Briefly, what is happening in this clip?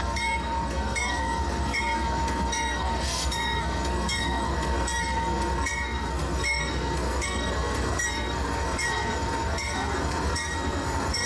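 CSX double-stack freight train passing close at speed, its GE diesel-electric locomotives running under power with the steady rumble of wheels on rail. A steady high-pitched ring carries on throughout.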